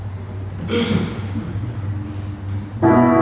Vodnikova ulica, Ptuj, Slovenija - Sound of broken piano and cars from Fuerstova hiša
Fuerstova hiša is cultural space with many artist involved. There is also one broken piano to play. Sound was recorded on 1.7.2018 with Zoom H1
Ptuj, Slovenia, 1 July 2018